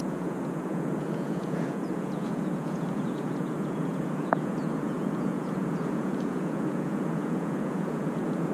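Steady wind noise on the microphone by an open pond, with faint short high chirps and one sharp click about halfway through.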